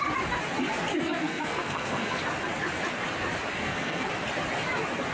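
Steady hiss-like noise with a child's high voice briefly at the start and again about a second in; the sound cuts off abruptly just before the end.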